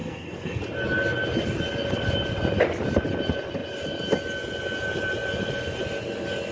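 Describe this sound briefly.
Track-guided ride car running along its guide rail, a steady rumble with a thin high whine that keeps cutting in and out. A few sharp knocks sound as it goes.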